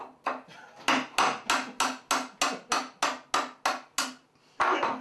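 A kitchen knife being driven again and again into the lid of a tin can to open it without a can opener: a rapid run of sharp metallic knocks, about three a second, then a short pause and a couple more.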